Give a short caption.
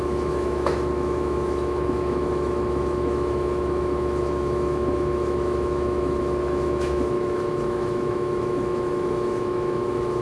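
Steady room hum with several constant pitches.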